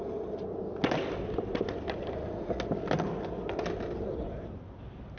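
Skateboard wheels rolling on smooth concrete with a steady hum, broken by sharp clacks of the board hitting the ground, the loudest about a second in and another near three seconds. It is a trick attempt that ends in a fall, and the rolling dies away near the end.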